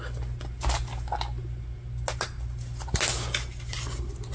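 Fingers handling a cardboard lift-the-flap board book, peeling a flap open: a few faint scrapes and light taps, the loudest a little after three seconds in.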